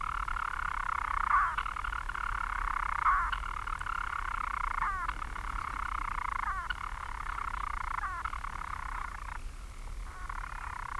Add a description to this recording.
Skokholm Island Bird Observatory ... storm petrel singing ..? birds nest in chambers in the dry stone walls ... they move up and down the spaces ... they also rotate while singing ... lots of thoughts that two males were singing in adjacent spaces ... open lavalier mics clipped to sandwich box ... on a bag close to wall ...